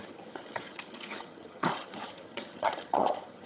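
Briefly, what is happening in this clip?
Kitchen knife cutting raw chicken wings apart at the joints on a plastic cutting board: scattered soft taps and clicks.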